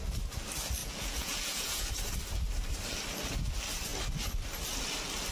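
Uneven, pulsing low rumble with a hiss over it, noise on the recording phone's microphone.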